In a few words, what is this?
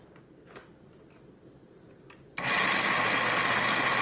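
pencil sharpener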